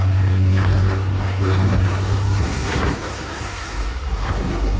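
A steady low mechanical hum, louder in the first three seconds, with a few sharp knocks and rustles as items are shifted around in a dumpster. The loudest knock is about three seconds in.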